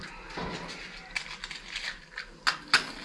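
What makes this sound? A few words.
knocks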